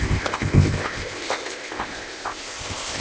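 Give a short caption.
Gusty wind buffeting the microphone outdoors, with an even hiss and a few scattered sharp clicks.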